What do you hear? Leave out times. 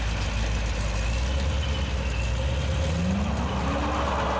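American muscle car engines revving hard.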